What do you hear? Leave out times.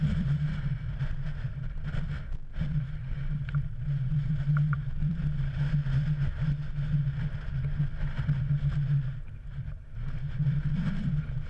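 Wind buffeting an action camera's microphone: a loud, steady low rumble that eases briefly a few times, with a few faint clicks.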